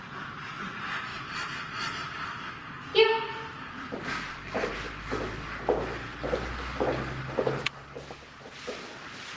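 One short, sharp spoken command from the handler about three seconds in, then the soft, steady footsteps of handler and dog walking on the carpeted floor, about two steps a second, with a faint click near the end.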